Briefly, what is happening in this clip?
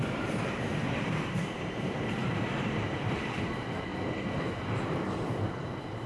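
Bucharest Metro train running through a tunnel, heard from inside the car: a steady rumble of wheels on rails, with a faint, high, steady whine above it.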